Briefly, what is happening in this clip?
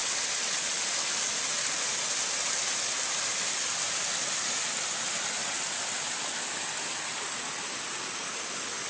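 Small cascading waterfall splashing over stone ledges.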